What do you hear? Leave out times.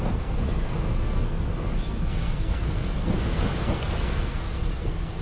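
Suzuki Jimny driving off-road: a steady low engine and drivetrain rumble with wind buffeting the microphone.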